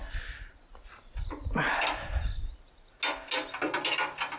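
Hand tools on the loader-frame bolts: a scraping rustle, then a quick run of sharp metallic clicks and clinks in the last second and a half.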